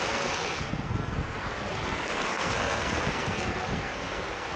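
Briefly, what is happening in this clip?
Small lake waves washing in over a pebble shore.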